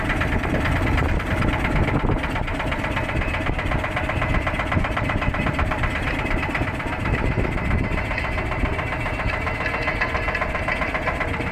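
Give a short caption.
Motorboat engine running steadily with a fast, even knocking beat.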